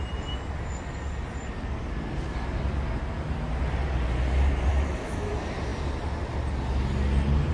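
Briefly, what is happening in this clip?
Street traffic noise.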